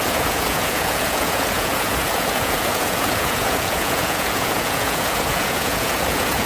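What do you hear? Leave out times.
Water of a natural stream running steadily, an even hiss that never pauses or changes.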